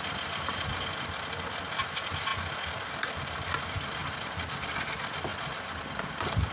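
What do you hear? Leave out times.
A few scattered light clicks and taps of bamboo pieces knocking together as a drilled bamboo rail is handled and fitted into a bent bamboo cage frame, over a faint steady background hum.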